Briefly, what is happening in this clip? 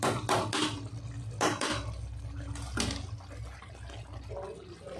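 Thick curry gravy simmering and bubbling in a pan.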